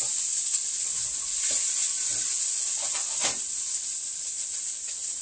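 Ground garlic and hot pepper sizzling steadily in hot oil in a stainless steel pot, with a few brief scrapes of a wooden spoon stirring it, the clearest a little over halfway through.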